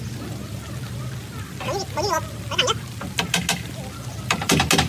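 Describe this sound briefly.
Hammer driving nails into wooden roof battens.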